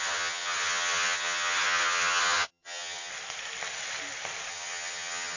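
Chopped radish leaves frying in hot oil in a pan, a steady sizzle as they are stirred with a wooden spatula. The sound drops out for an instant about halfway through and comes back slightly quieter.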